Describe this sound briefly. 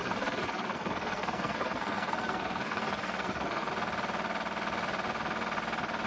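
A small boat's engine runs steadily while the boat is under way. A constant rushing hiss of wind and water lies underneath.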